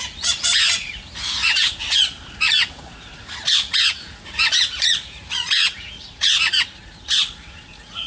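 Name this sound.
parakeet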